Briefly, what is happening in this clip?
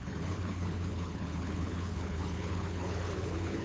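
Chevrolet Craftsman Truck Series race truck's V8 running loudly, its revs rising and falling as it is driven.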